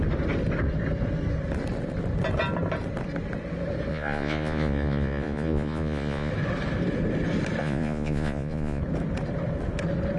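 Bicycle rolling along a paved path, heard through a camera mounted on the bike: a steady rumble of tyres and frame with many small clicks and rattles.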